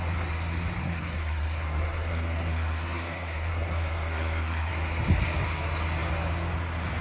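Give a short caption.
Hyundai HX300 crawler excavator's diesel engine running steadily under load as it digs and swings, a low, even drone.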